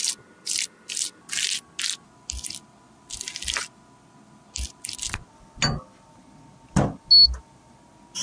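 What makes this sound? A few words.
knife cutting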